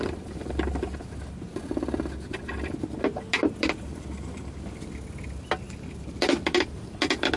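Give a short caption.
Workbench handling sounds: irregular knocks and clatter of cans, tools and an axe being picked up and set down on a wooden bench.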